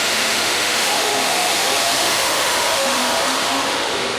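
Two drag-race cars launching side by side and running hard down the strip at full throttle. Their engines are very loud and the pitch climbs as they accelerate.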